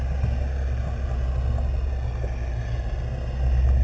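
Low, steady underwater rumble picked up by an underwater camera, growing louder about three seconds in.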